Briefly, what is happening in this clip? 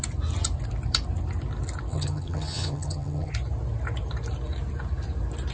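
A cat chewing wet food from a plate: scattered small clicks of eating, over a low steady rumble.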